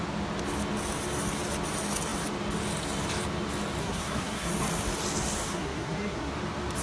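Steady hiss and low hum of operating-room equipment, broken by several brief, sharper hissing bursts.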